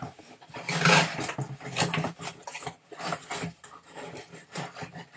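Cardboard and packing paper rustling and scraping in irregular bursts as an item is worked out of a snug white box.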